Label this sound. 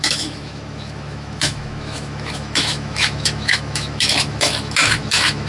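spatula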